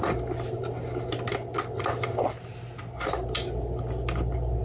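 Small metal clicks and taps of steel manual-transmission parts, shift forks and shaft, knocking against each other and the case as they are worked into place by hand, a few scattered clicks with the sharpest about two seconds in, over a low steady hum.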